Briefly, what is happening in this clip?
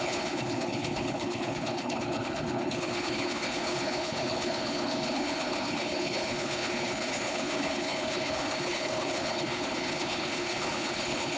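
Rikon 10-305 benchtop bandsaw running steadily while resawing thin slices off a wood block, a steady motor hum under the hiss of the blade cutting.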